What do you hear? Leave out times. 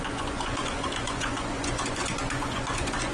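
Typing on a computer keyboard: a run of faint, irregular key clicks.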